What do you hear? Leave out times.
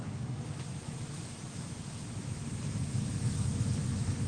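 Food sizzling in a wok over a high-flame stove with a steady low roar.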